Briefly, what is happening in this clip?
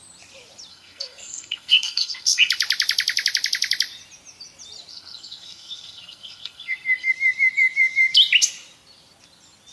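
A songbird singing in phrases of fast trills and rapidly repeated whistled notes, with short pauses between phrases.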